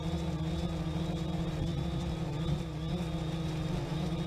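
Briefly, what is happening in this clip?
3DR Solo quadcopter's motors and propellers buzzing in flight.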